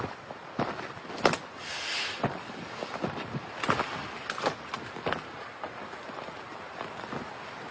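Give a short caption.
Irregular crunching and rustling steps outside a tent at night, from something unseen moving around.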